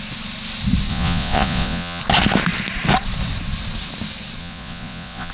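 Snowboard sliding over packed snow, a low rumble that grows about half a second in, with wind buffeting the action camera's microphone. A few sharp knocks or cracks come around the middle, the loudest about one and a half seconds in.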